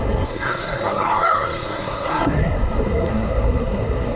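Geese honking, a quick run of several calls lasting about two seconds, starting about half a second in, over a steady low rumble.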